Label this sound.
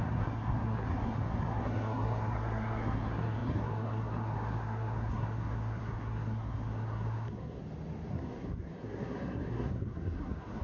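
van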